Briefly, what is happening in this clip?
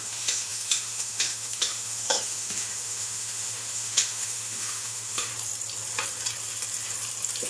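Eggs with shrimp and spring onion sizzling in a wok while a wooden spatula scrapes and taps against the pan in short, irregular strokes. A steady low hum runs underneath.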